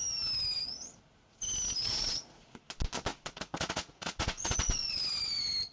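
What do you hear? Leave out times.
Small whistling ground-spinner fireworks spinning and spitting sparks on concrete.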